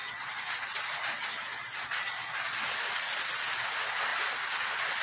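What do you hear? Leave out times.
Steady high-pitched hiss.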